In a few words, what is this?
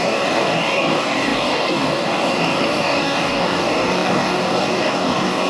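RC tractor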